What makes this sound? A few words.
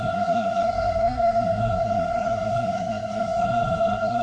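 drone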